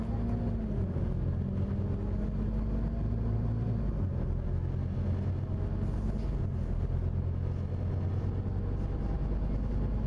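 Scania OmniCity bus's diesel engine running under way, heard from inside the passenger cabin with road and tyre noise, its pitch dipping about half a second in and then holding steady.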